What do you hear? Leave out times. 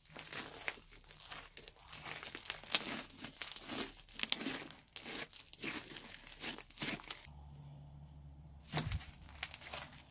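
Thick slime with small colourful bits being kneaded, squeezed and stretched by hand, making dense crackling and popping, with two short quieter pauses.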